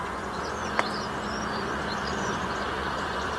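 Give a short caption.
Small garden birds chirping and twittering in short scattered calls over steady outdoor background noise, with a few sharp clicks.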